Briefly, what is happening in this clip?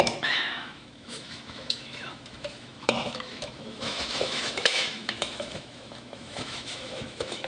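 Close-up mukbang eating and table noises: chewing and mouth sounds, clicks and knocks of cutlery and dishes, and a paper napkin rubbing.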